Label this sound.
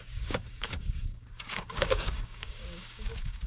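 shovel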